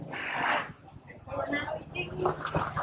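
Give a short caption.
Background chatter of people at a market stall.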